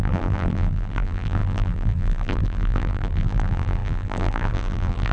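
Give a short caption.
Mountain bike descending a rough downhill trail at speed: wind buffeting the microphone, with the tyres crunching over loose stones and dirt and the bike rattling in frequent small knocks.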